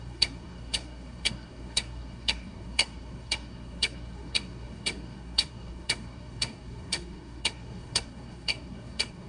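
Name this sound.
ticking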